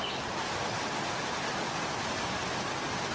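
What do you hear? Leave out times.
Steady rush of river water flowing over rocks, with a few faint bird chirps.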